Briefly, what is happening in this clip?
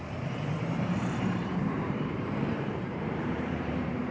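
City transit bus engine running close by, a steady low drone with road noise.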